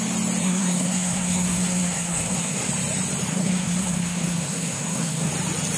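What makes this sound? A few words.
engine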